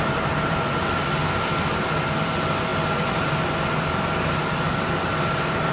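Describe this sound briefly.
Steady machinery drone of a de-icing truck running its engine and pump while spraying de-icing fluid over an Airbus A320. A constant low hum runs under a thin, steady high whine, with no change in level.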